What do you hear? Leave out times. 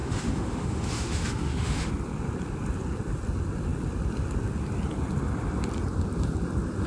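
A reclining loveseat burning in a large open fire: a steady low rush of flames and wind on the microphone.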